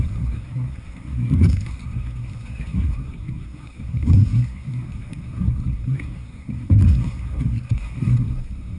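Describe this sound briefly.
A Heritage 18 open-water sculling boat rowed at a steady stroke rate.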